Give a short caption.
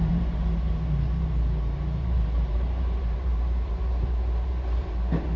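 Steady low background rumble, even in level throughout.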